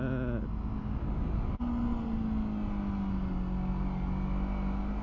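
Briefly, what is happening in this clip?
Kawasaki Ninja 250R's parallel-twin engine running at a steady low cruising speed, its pitch rising and falling gently with the throttle, over a constant low wind rumble.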